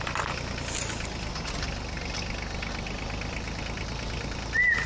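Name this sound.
bird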